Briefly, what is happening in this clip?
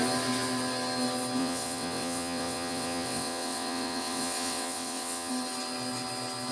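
Small electric pressure washer's motor and pump running with a steady hum.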